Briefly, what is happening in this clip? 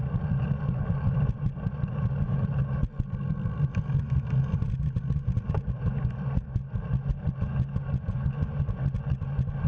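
Steady low rumble of wind buffeting a handlebar-mounted camera's microphone while cycling, with rattle and clicks from road vibration through the bicycle and mount.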